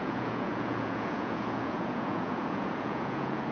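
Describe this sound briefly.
Steady rumbling noise of a passenger train rolling slowly away along the station track, with a low hum through most of it.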